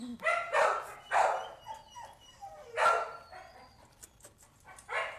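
Puppy barking: three quick short barks in the first second and a half, then single barks about three seconds and five seconds in.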